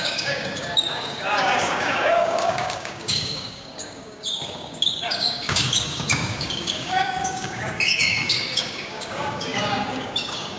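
Basketball game in a gym: a basketball bouncing on the hardwood court with short knocks throughout, mixed with players' shouts, echoing in the large hall.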